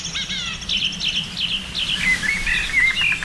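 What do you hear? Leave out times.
Small songbirds chirping and singing, many short rising chirps and trilled phrases overlapping, over a faint low outdoor background noise.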